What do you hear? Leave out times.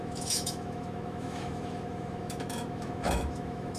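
Metal kitchen tongs clinking against an enamel pot while lifting poached chicken tenders out of the water.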